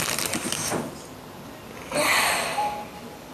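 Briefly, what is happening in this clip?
Close-up biting and chewing of a macaron's crisp shell.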